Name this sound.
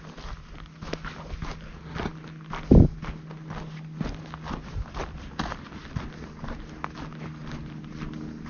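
footsteps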